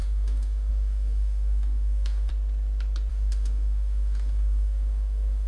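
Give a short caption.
Computer keyboard being typed on, keystrokes coming in short irregular clusters, over a steady low hum.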